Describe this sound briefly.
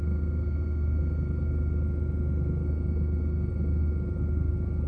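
Engine and propeller of a light aircraft in flight: a loud, steady drone whose pitch holds even throughout.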